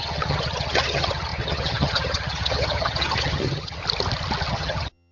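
Shallow river water running and trickling, with a few small splashes. The sound cuts off abruptly shortly before the end.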